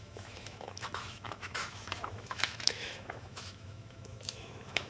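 Pages of a large hardcover book being turned by hand: faint paper rustling with scattered soft clicks.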